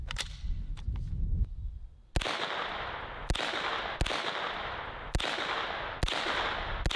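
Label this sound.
rifle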